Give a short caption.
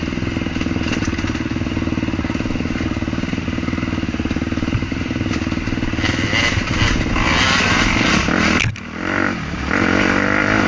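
KTM dirt bike engine running under the rider, heard from the rider's helmet.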